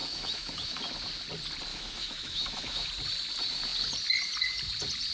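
Kayak drifting and paddling on still creek water: soft water and hull sounds, with a steady high hum in the background and a small click about three and a half seconds in.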